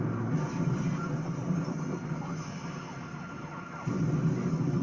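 Police car siren wailing over engine and road noise, heard through a television speaker; the sound jumps louder about four seconds in.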